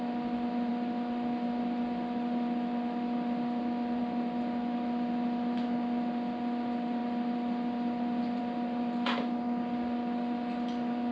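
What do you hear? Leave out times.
A steady, even hum holding one pitch with its overtones, with a couple of faint clicks.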